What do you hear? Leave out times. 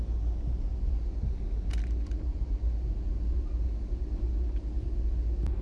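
Passenger train running at speed, heard from inside the coach.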